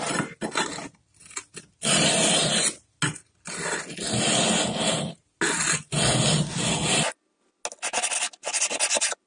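Steel scissor blade rubbed flat back and forth on a very fine sharpening stone, rasping strokes that lap rust off the inside face of the blade. The strokes are long with short pauses, then quicker and shorter in the last couple of seconds.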